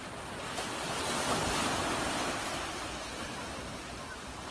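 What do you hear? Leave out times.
Black Sea waves washing in over a pebble beach, rising in three slow surges and falling back between them, with wind buffeting the phone's microphone.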